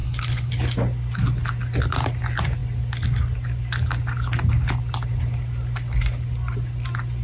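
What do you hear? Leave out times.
Cat eating from a dish.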